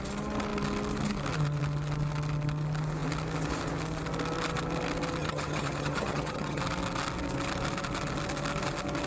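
Honda Civic rally car's four-cylinder engine running hard, heard from inside the cabin over gravel and tyre noise with small stone clicks. Its pitch drops sharply once about a second in, as it shifts up a gear, then climbs slowly as the car accelerates.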